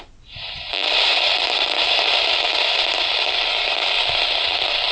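RunningSnail MD-090 emergency radio's speaker hissing with AM-band static and crackle, tuned at the bottom of the AM band. A click comes at the start, and the hiss comes up about a second in.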